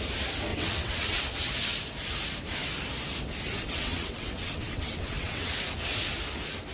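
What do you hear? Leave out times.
Hand sanding of cured body filler on a car's quarter panel with sandpaper on a long sanding block.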